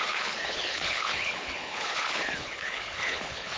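Footsteps swishing through long grass, soft and irregular.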